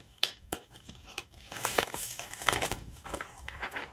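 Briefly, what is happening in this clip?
Polymer banknotes and a clear plastic cash envelope crinkling and rustling as they are handled.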